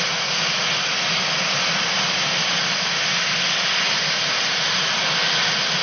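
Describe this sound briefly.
Marine One, a Sikorsky VH-3 Sea King helicopter, running on the ground with its twin turboshaft engines going and the main rotor turning: a steady, loud turbine rush with a thin high whistle held throughout.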